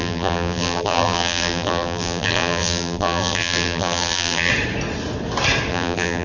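Plastering trowels scraping across a Venetian plaster ceiling in quick, repeated strokes, about two a second, over a steady low rumble.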